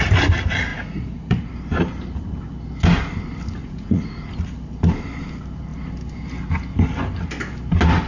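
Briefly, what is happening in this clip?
Raw chicken leg quarter and a kitchen knife being handled on a plastic cutting board: about five sharp knocks as they are set down and moved.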